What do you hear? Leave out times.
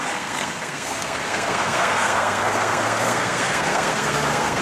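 Ford F-350 Super Duty pickup truck running with a low steady engine hum.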